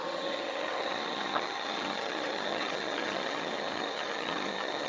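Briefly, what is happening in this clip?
Two portable air compressors running together, inflating the tires through a four-tire inflator manifold: a steady motor sound with a fast pulsing rhythm and a steady high whistle.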